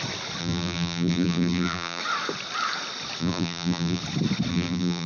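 Wind buffeting the microphone in irregular gusts of low rumble, growing stronger near the end, over the faint rush of a shallow river running over rocks.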